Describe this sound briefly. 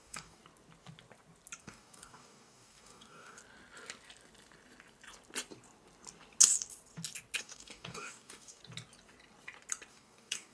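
A person chewing and biting into fried chicken: irregular crunches and wet mouth clicks.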